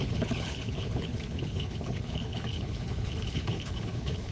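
Polaris Ranger side-by-side's engine running steadily as it drives slowly along a dirt trail.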